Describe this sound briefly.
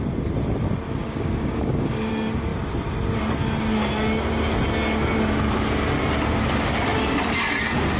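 2015 Volvo EC300EL crawler excavator running, its diesel engine and hydraulics working steadily.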